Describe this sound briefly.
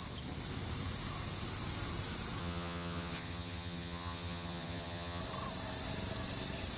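Indian cicada singing one continuous, unbroken high shrill buzz at a steady loud level, made by the male vibrating its tymbals.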